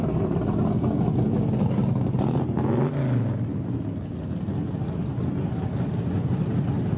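Engines of classic cars and muscle cars rumbling as they cruise slowly past in a steady stream. About two seconds in, one car passes close, its engine note rising and then falling.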